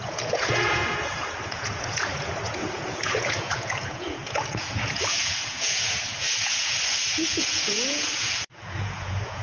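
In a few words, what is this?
splashing water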